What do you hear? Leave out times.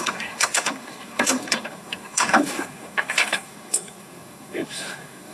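Chain come-along's ratchet and pawl clicking in rapid runs as its lever is pumped back and forth under load.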